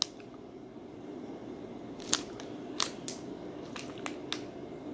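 Clear plastic wrapper on a dried duck leg snack being handled: a handful of sharp, separate crackles and clicks over a low steady hum.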